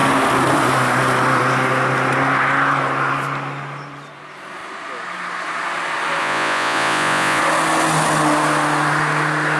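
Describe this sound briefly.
Suzuki Swift rally car engine held at high revs as the car passes at speed and pulls away.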